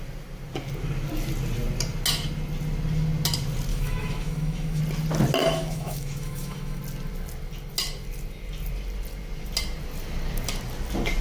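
Steel ladle clinking against a steel pot about four times, a couple of seconds apart, as it scoops crumbly pinni mixture, over a steady low hum.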